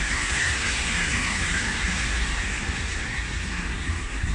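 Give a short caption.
Heavy rain falling and splashing on a wet road and pavement, a steady hiss, with passing traffic on the wet road adding a low rumble underneath.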